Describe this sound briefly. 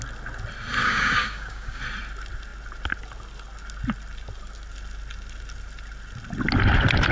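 Scuba diver's regulator breathing heard underwater.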